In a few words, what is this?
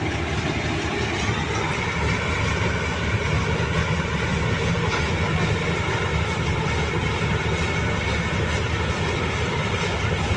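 combine harvester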